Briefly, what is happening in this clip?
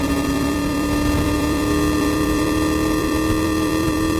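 Race car engine at full throttle, heard from inside the stripped cabin.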